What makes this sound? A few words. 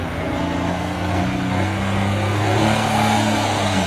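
tractor engine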